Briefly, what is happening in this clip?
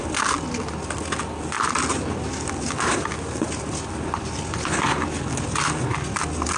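Red dirt block crumbling between the fingers.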